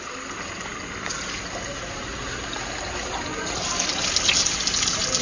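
Tap water running in a thin stream and splashing over hands, growing louder and splashier about three and a half seconds in, as raw chicken is rinsed.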